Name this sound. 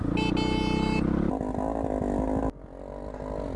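motorcycle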